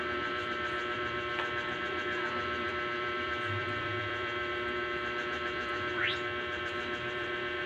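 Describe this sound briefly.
Steady electric hum from a running electric stand fan's motor.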